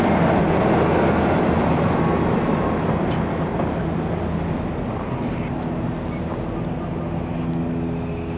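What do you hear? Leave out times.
Six-car Rotem Silverliner V electric multiple-unit train pulling away past the platform: wheel and rail noise with a steady electric hum. The sound fades steadily as the last car goes by and the train recedes.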